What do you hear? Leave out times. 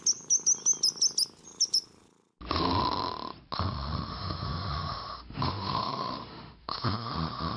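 A cat purring softly.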